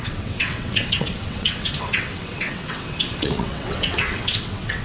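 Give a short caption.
Hot oil in a wide kadai sizzling as drops of gram-flour batter fry into tiny boondi for motichoor laddu.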